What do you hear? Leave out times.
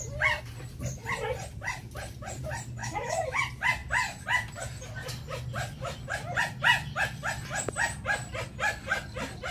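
A litter of young Phu Quoc ridgeback puppies making many short, high yips and whines.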